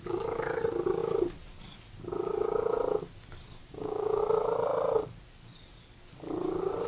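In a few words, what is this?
cat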